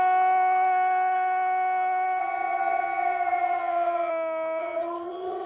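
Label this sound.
commentator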